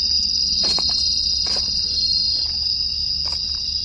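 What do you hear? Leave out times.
Night-time chorus of crickets singing: a steady, high-pitched trilling that never stops. Under it, footsteps tread along a path at an even walking pace for most of the time.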